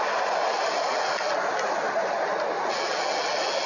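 Steady, quiet background noise with two faint short clicks about one and a half seconds in.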